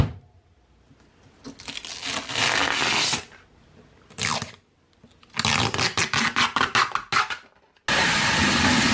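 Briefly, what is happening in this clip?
Countertop dishwasher starting up: a click, a few short bursts of noise and a quick run of even pulses.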